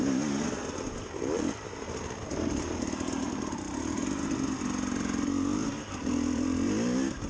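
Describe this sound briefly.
Dirt bike engine being ridden hard on a trail, the revs climbing and dropping again and again as the throttle is opened and shut and the gears change.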